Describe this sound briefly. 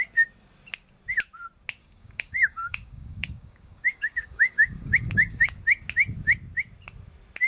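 A caged songbird singing in phrases of quick, clear whistled notes that swoop up and down, with short pauses between phrases.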